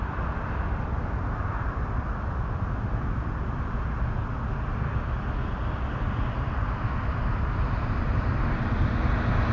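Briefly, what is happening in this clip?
Road traffic passing on a highway.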